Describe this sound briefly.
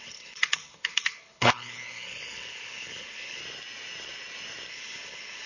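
Electric hand mixer starting with a rising whine and running steadily, its wire beaters creaming butter and sugar in a glass bowl.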